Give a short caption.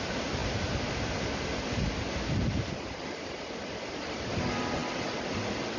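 Waterfall and rocky mountain stream rushing, a steady roar of falling water.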